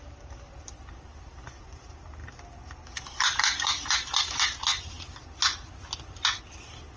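Sharp clicks from handling a tape measure: a quick run of about seven clicks, then two single clicks a little later and one more near the end.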